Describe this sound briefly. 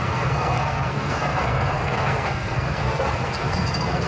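Demolition excavator's diesel engine running steadily while its grapple breaks into a concrete building, with crashes and clatter of falling debris.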